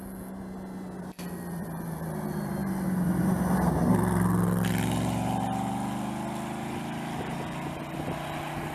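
Rally-raid car's engine approaching at speed, loudest as it passes about three and a half to four and a half seconds in, its note then dropping as it pulls away.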